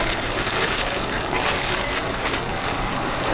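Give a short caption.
Crinkling of thin plastic food gloves and light clicking of a bamboo rolling mat as kimbap is rolled and pressed by hand.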